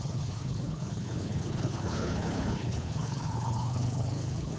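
A motor engine running steadily, a continuous low hum.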